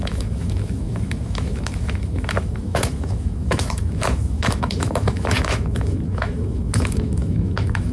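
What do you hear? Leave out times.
Beer can being crushed and ground underfoot by stiletto boots on wet concrete: irregular crinkling and crackling of the thin metal.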